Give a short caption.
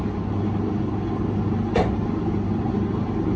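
Potter's wheel running with a steady hum while a large clay water-cooler pot is shaped on it, with a few sharp clicks now and then.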